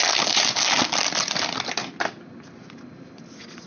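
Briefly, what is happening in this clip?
Plastic wrapper and foil trading-card packs crinkling and tearing as a box of Bowman Draft jumbo packs is opened and emptied. The sound comes in three spells of rustling, with short quiet pauses between them.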